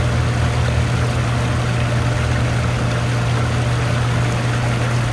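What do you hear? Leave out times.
Small rock waterfalls splashing steadily into a garden pond, with a low steady hum underneath.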